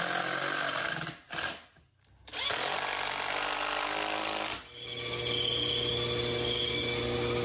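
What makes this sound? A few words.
bandsaw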